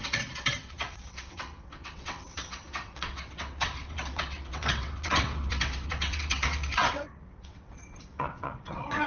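A 20-ton hydraulic bottle-jack shop press being hand-pumped to press a front wheel hub out of its bearing, with repeated irregular metal clicks and clanks from the jack handle and press. Near the end comes one loud sharp crack, the back side of the bearing letting go, and the clanking stops.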